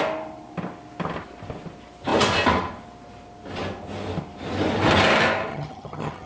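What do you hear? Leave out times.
Metal loaf pan and lidded cast-iron Dutch oven scraping and clanking on the wire oven rack as they are slid out of the hot oven and lifted away: a run of separate scrapes and knocks.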